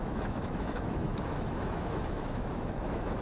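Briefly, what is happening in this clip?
Wind buffeting the microphone and mountain-bike tyres rumbling over a gravel track at speed, a loud, steady rush of noise.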